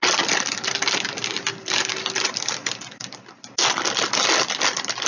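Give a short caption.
Packaging crinkling and rustling loudly as it is torn open by hand, in three long stretches with brief breaks.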